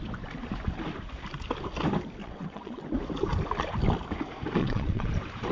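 Wind buffeting the microphone, with water lapping and knocking against the hull of a drifting jet ski.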